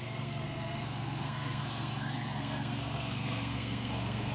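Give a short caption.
Engine of a small red fire-engine-style ride vehicle running as it drives past, its steady hum growing louder as it comes close, with a thin whine that slowly rises and falls in pitch.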